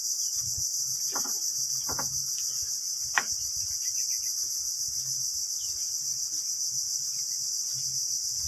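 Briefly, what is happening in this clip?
A steady, high-pitched chorus of insects chirring in coastal mangrove scrub.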